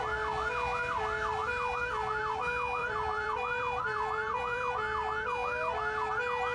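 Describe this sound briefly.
Fire engine sirens heard from inside the cab.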